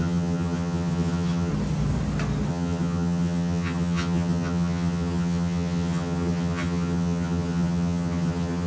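Steady low hum and hiss of a street-food stall's cooking equipment at the oyster-omelette griddle, with about five sharp clicks of a metal spatula on the griddle.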